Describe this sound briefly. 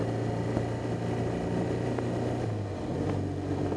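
BMW R 1200 GS boxer-twin engine running at road speed, heard from on the bike.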